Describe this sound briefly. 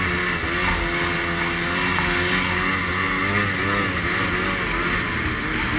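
Arctic Cat M8 snowmobile's two-stroke engine running under the rider, heard from a helmet camera, its pitch rising and falling as the throttle is worked.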